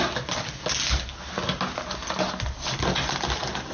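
Foil-wrapped AFL TeamCoach trading-card packets crinkling and tapping against each other and the wooden tabletop as they are stacked and squared up by hand, in a string of irregular light clicks and rustles.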